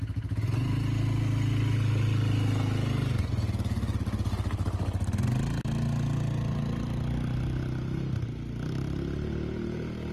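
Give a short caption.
2020 Tracker Off Road 300 ATV's single-cylinder four-stroke engine running under way, revs rising and falling with the throttle.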